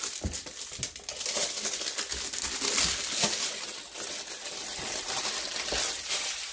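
Plastic shrink wrap crinkling as it is peeled off a board game box, a dense crackle with many small snaps.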